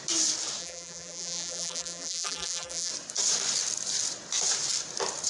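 Rice stuffing with chopped tomato, onion, herbs and oil being mixed in a bowl: irregular wet stirring strokes, some louder than others.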